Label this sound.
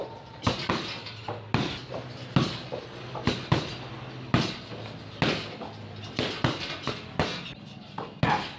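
heavy bag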